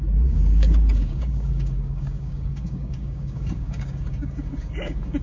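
Engine and tyre rumble of a 4x4 driving on a forest road, heard from inside the cab; steady, with a louder swell for about a second near the start.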